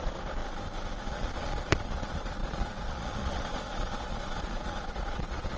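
Motorcycle riding along, heard from a helmet-mounted camera: a steady engine drone under heavy wind rush on the microphone, with a single sharp click about one and a half seconds in.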